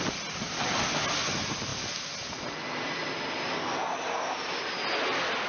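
Aircraft engine noise on a carrier flight deck: a steady, loud rushing noise, with a faint high whine rising slightly in pitch midway.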